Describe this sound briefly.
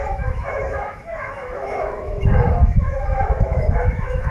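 A pack of hunting dogs giving tongue in a continuous chorus of baying on the trail of wild boar.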